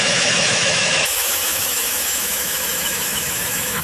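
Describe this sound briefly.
A DeWalt DCD999 cordless drill at full speed turning a Strikemaster Mora hand auger through lake ice.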